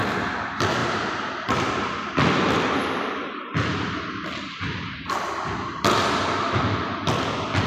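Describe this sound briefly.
Basketball bouncing and being dribbled on a hardwood gym floor.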